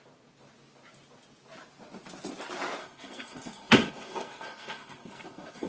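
Two dogs, a puppy and a chihuahua, at rough play: whimpering and panting start about one and a half seconds in. A single sharp thump about three and a half seconds in is the loudest sound.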